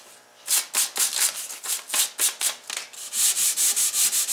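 Sandpaper, 150 grit, rubbed by hand back and forth across a mahogany tabletop leaf. After a brief pause at the start come separate strokes, which quicken from about three seconds in to rapid short strokes, about five a second.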